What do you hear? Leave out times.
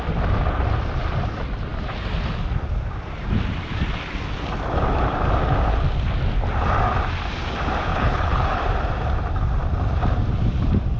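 Wind buffeting a helmet-mounted camera's microphone while skiing downhill. Over it.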